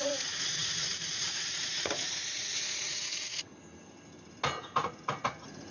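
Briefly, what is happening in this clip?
Scallops sizzling in butter and soy sauce in a foil-lined frying pan over a gas burner, with a spatula moving them about.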